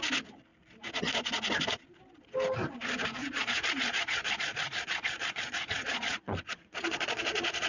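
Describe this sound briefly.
Hand sanding a carved wooden flower relief with folded sandpaper: quick back-and-forth scratchy rubbing strokes in bouts, stopping briefly a few times.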